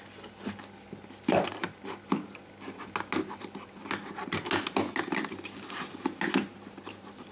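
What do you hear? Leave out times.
Plastic housing of a ghd hair straightener being handled and fitted back together.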